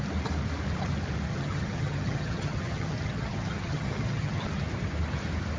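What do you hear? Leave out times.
Steady outdoor background noise: an even hiss over a low rumble, with no distinct splashes or other events.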